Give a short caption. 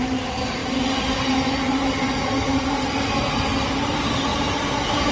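Class 700 electric multiple unit running through the station, a steady hum from its traction equipment edging slightly up in pitch over rolling wheel and rail noise, growing a little louder.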